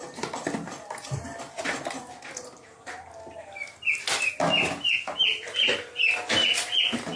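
Chicken calling: a run of short, high, repeated calls, about two or three a second, through the second half. Clicks and knocks from handling raw chicken pieces in a plastic tray sound through the first half.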